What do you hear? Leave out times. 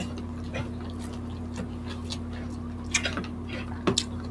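Two people eating by hand at close range: chewing and small clicks and crackles as food is picked apart.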